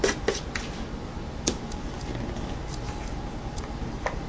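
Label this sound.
spoon scraping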